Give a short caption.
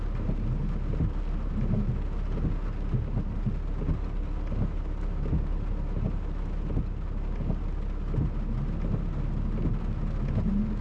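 Heavy rain drumming on a car's roof and windshield, heard from inside the cabin with the windshield wipers running.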